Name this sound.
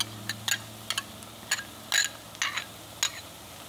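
frying food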